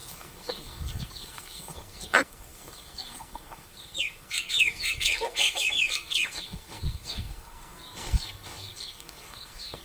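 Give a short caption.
Birds chirping around a farmyard, in several bursts of rapid, high chatter, with occasional low rumbles in between.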